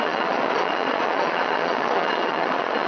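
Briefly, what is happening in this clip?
A passenger train rolling slowly past behind a Caltrans Siemens Charger locomotive.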